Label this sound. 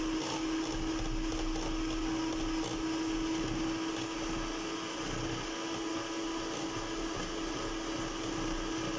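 hand mixer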